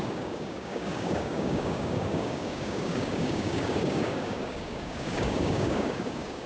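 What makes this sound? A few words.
water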